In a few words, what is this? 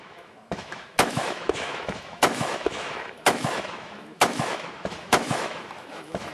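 rifle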